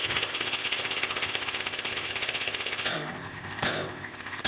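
Swaraj 744 tractor's three-cylinder diesel engine running with a fast, even beat. About three seconds in the sound changes to a lower, steadier hum, and two sharp knocks come near the end, about a second apart.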